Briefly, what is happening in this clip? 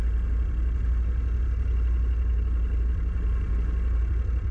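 Small aluminum boat's motor running steadily at low speed, a deep continuous rumble.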